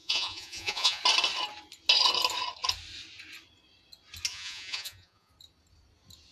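Small steel bowl clinking and scraping against a stainless-steel mixing bowl as powdered sugar is tipped and tapped out onto mawa, in three short bouts with a metallic ring.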